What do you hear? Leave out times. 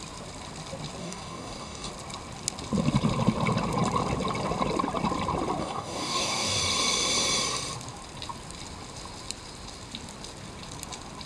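Scuba diver breathing through a regulator underwater.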